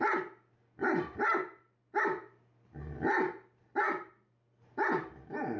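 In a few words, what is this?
dog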